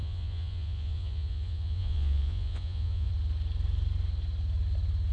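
Pickup truck engine running with a low, pulsing rumble as the truck pulls slowly away, growing a little louder about two seconds in.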